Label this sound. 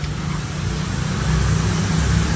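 spoon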